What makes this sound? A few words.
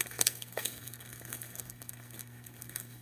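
plastic bag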